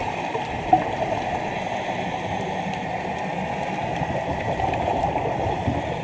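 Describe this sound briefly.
Muffled, steady underwater rushing with scuba divers' regulator breathing and exhaled bubbles, heard through a waterproof camera housing, with a few sharp clicks scattered through.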